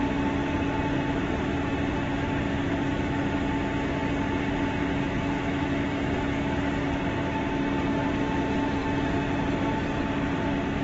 moving in between noises from various ventilations and air conditioners, in the yard behind UNI hotel
(SD702, Audio Technica BP4025)